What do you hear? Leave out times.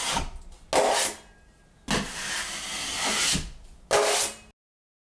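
12-inch steel drywall taping knife scraping across wet joint compound on drywall, long rasping strokes thinning out and feathering the final coat over a patch, with short sharper scrapes between them.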